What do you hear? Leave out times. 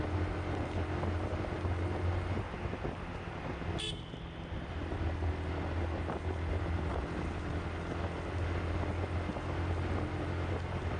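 Yamaha R15 V2's single-cylinder engine running steadily at cruising speed, with wind and road noise, inside a road tunnel.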